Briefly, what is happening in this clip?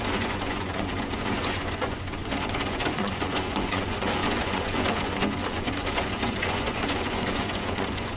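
Steady rain softly tapping on window glass, with many small drop taps over an even hiss.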